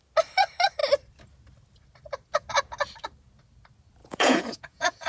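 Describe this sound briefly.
A girl giggling behind her hand, in several short bursts of quick, repeated laughs.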